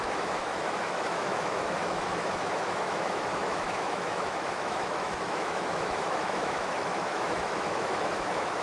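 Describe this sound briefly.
Water of a shallow, rocky stream running over stones: a steady, unbroken rush.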